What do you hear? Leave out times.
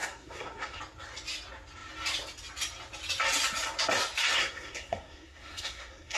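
Light scattered knocks and scrapes of a wooden trim board being handled and held up against a window frame.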